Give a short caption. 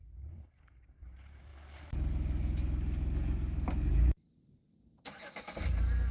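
Chevrolet Uplander minivan's engine driving off-road, revving up and dropping back several times, with a couple of sudden breaks in the sound.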